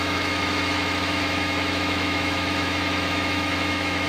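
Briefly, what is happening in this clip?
Tracked diamond core drill running steadily while drilling, its 260 HP Cummins QSB6.7 diesel engine holding a constant speed with a steady low hum.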